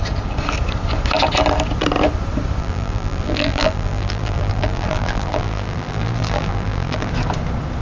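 A few small, sharp clicks and knocks, bunched together about one to two seconds in and again about three and a half seconds in, over a faint low hum.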